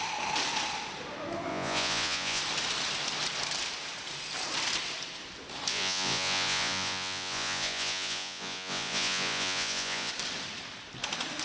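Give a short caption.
Many airsoft guns firing at once, with BBs pattering and tapping on plywood barricades. It makes a dense crackle of shots and impacts that swells and dips several times, echoing in a large warehouse hall.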